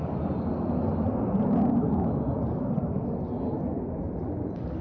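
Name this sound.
wind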